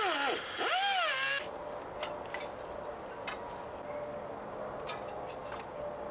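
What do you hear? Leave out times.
A power tool run in several short spells.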